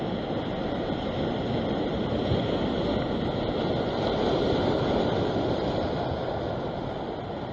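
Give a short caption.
Ocean surf breaking and washing across a flat rock shelf, a steady rush of water that swells louder a few times as bigger waves come in.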